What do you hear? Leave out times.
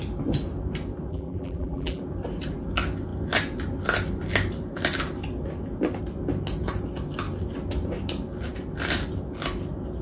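Close-miked chewing of crispy roast pig skin (lechon): irregular sharp crunches.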